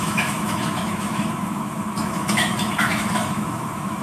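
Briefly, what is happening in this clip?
Glass-lidded pot of chicken and papaya in coconut milk simmering, with small irregular bubbling pops and ticks over a steady low hum.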